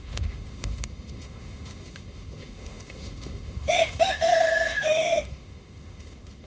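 A rooster crows once, about four seconds in, for about a second and a half, over low rustling with a couple of small knocks in the first second.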